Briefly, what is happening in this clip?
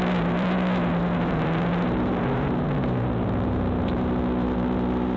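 Off-road buggy engine running loud and close, heard from on board, its revs rising and falling again and again under throttle.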